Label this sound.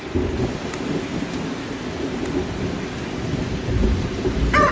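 thunder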